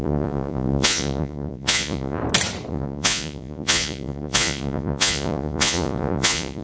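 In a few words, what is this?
pistol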